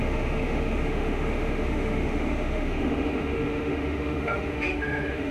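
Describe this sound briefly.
Dynapac single-drum road roller's diesel engine running steadily under load.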